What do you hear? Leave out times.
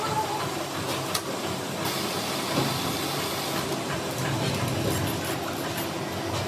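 Steady workshop machinery noise with a hiss, broken by a few sharp knocks.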